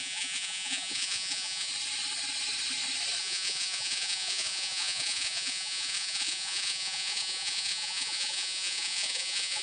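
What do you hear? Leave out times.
Stone veneer saw's large circular blade cutting into a block of stone.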